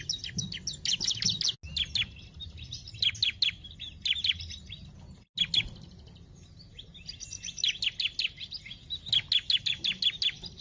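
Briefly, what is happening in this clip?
Bar-winged prinia (ciblek) singing.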